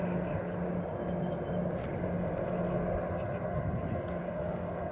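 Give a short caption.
Distant diesel freight locomotive engine running with a steady drone.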